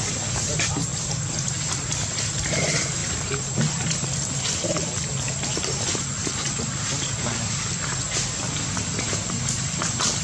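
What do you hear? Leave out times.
Outdoor ambience with a steady low rumble and scattered small clicks.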